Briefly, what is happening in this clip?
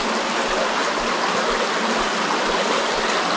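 Shallow rocky stream running steadily over stones, an even rushing of water.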